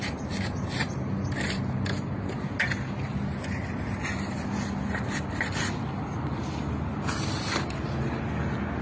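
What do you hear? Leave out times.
Trowel scraping and tapping wet cement mortar in short, irregular strokes.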